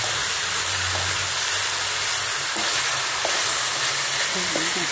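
Pangasius catfish steaks and pork pieces sizzling steadily in oil in a steel wok while wooden chopsticks stir them, with a few light clicks of the chopsticks against the pan.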